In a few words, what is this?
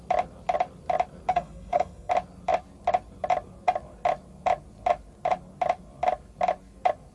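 wooden fish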